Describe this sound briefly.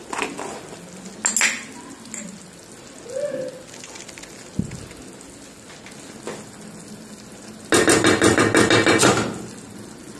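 Cooking in pots: a spoon clinks on the pot, faint sizzling, and a wooden spoon stirs and scrapes diced vegetables and meat in a pot in a quick run of strokes.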